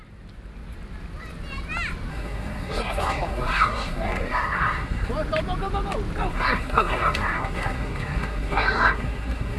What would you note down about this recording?
Forthcoming when it rains, Because the people in the park began to leave and escape the rain, Binaural recordings, Sony PCM D50 + Soundman OKM II